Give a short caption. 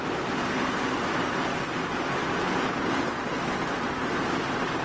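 Steady road and engine noise of a moving car heard from inside the cabin, with a low even drone underneath.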